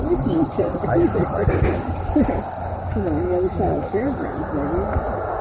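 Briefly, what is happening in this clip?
Steady high-pitched insect chorus, crickets in the field grass, with faint murmured voices underneath.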